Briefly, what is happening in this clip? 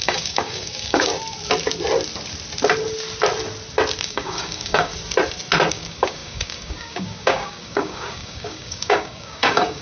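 Spatula scraping and tapping a nonstick frying pan as minced garlic is stirred and sautéed in oil.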